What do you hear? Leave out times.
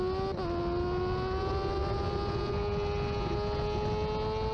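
Suzuki GSX-R600 inline-four engine at high revs on a track lap.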